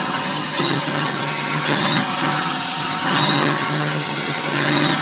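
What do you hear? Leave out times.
Yeedi Vac 2 Pro robot vacuum running on a hardwood floor, a steady motor and brush hum with a few constant whining tones.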